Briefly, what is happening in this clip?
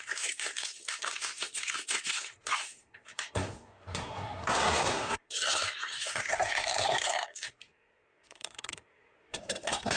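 Kitchen chores up close: running tap water, dishes and cutlery clattering in a metal sink, and rustling and scraping.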